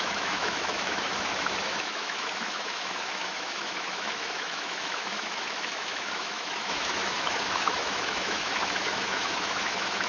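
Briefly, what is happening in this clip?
Mountain stream rushing over rocks and through small cascades, a steady rush of water.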